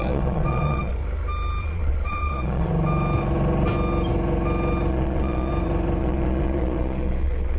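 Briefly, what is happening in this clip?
Truck's reverse-gear warning beeper beeping repeatedly over the steadily idling engine, sounding because reverse is selected while the newly replaced clutch master and slave cylinders are checked.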